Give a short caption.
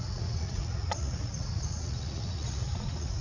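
Steady outdoor insect chorus, a high buzzing that pulses in a regular rhythm, over a low rumble. A few faint clicks sound now and then.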